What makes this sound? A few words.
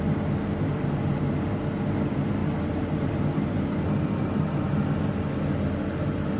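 motor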